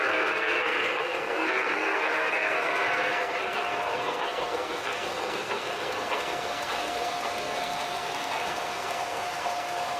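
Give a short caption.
O-gauge model steam locomotive and its freight cars rolling by on three-rail track: steady running noise of wheels and motor.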